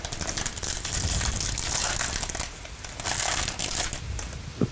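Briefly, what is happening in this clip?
Foil wrapper of a Topps Chrome baseball card pack being torn open and crinkled, faint, after a few light clicks of cards being handled.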